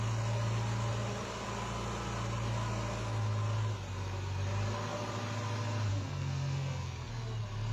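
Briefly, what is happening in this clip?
Backhoe loader's diesel engine running steadily.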